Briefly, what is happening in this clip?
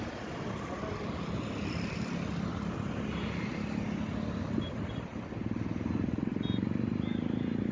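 Road traffic noise from a busy city road heard from a moving vehicle, with wind rushing over the microphone and motorcycles and cars running alongside.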